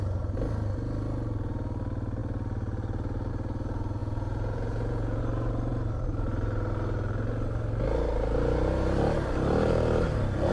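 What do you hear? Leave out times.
Suzuki DR650's single-cylinder four-stroke engine running under way at a steady pace.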